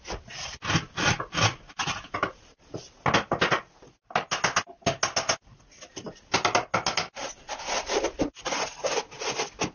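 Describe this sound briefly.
Hand woodworking on wood: rasping strokes of a hand plane and chisel shaving the wood, mixed with sharp knocks of wooden parts being tapped and fitted together, in an irregular run of separate strokes.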